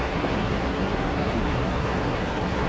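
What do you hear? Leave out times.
Steady rushing of the Big Almaty River, a fast-flowing mountain river, as an even, unbroken roar of water.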